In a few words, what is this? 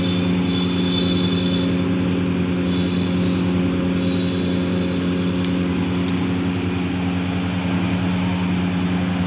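machine hum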